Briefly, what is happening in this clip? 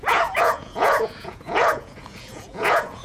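A Doberman barking in agitation at a helper's bite sack during protection training.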